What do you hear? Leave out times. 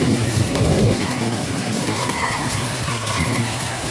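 Heavy rain pouring and splashing onto a flooded yard as a continuous hiss.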